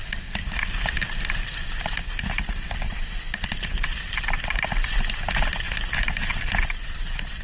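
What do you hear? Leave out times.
Skis sliding and scraping over packed, rutted snow on a downhill run, with a continuous hiss and many small crackles, and wind rumbling on the microphone.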